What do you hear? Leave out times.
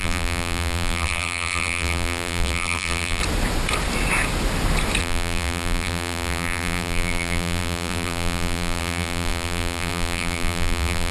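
Shallow water splashing beside a kayak in several short bursts as a caught fish is handled at the surface, with a few faint knocks and ticks from gear on the hull.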